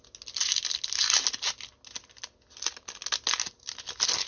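Foil trading-card pack wrapper being torn open and crinkled by hand. There is a dense stretch of tearing and crackling in the first two seconds, then scattered crinkles.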